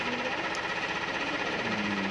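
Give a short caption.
A small engine or motor running steadily with a fast, even beat, with faint voices under it.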